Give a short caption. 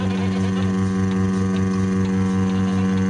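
Portable electric goat milking machine running, its motor-driven vacuum pump giving a steady hum with a fast, even pulsing underneath.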